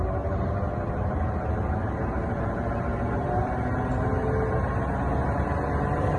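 On-car wheel balancer spinning a Toyota Prado's wheel at speed on the vehicle: a steady low rumble from the spinning tyre and the balancer's drive.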